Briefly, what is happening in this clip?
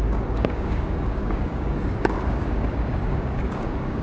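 Tennis balls struck by rackets and bouncing on a hard court during a rally.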